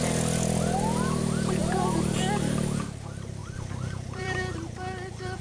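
Emergency vehicle siren yelping, its pitch sweeping rapidly up and down about three times a second. Beneath it the motorcycle's engine hum is loud, then drops off sharply a little over two and a half seconds in.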